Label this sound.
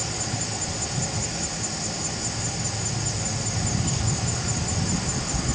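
insects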